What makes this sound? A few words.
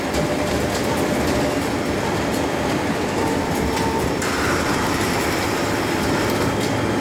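printer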